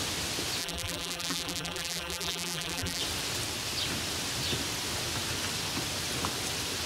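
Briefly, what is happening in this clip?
Steady rain falling on grapevine leaves, with scattered sharper taps of single drops.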